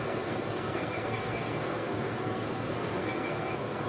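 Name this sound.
engine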